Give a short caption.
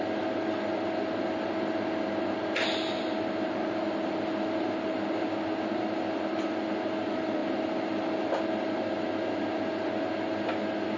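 Steady two-tone hum of running workshop equipment.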